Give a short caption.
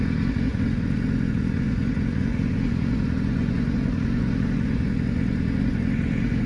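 Sport motorcycle's engine idling steadily at a standstill, with no revving.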